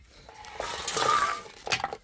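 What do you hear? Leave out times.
Clicking, knocking and clattering of hand tools and metal parts being handled.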